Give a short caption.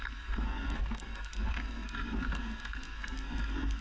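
Dog sled moving over snow, heard from a camera mounted on the sled: a steady low rumble from the runners and the jostling sled, with frequent small knocks and rattles and wind on the microphone.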